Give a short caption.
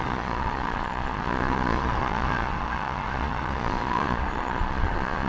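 Steady rush of wind over the microphone with the scraping hiss of edges sliding and carving over packed snow during a downhill run.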